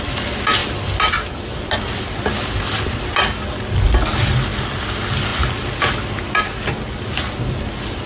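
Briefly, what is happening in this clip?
Wooden spatula stirring and tossing egg noodles with vegetables in a hot stainless steel pan: irregular knocks and scrapes of the spatula against the pan over a steady sizzle of frying.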